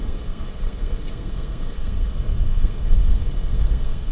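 A Mathews VXR compound bow held at full draw, then shot near the end: one short, sharp report from the string and limbs as the arrow leaves, followed by a couple of small clicks. A faint high-pitched insect chirp repeats steadily in the background.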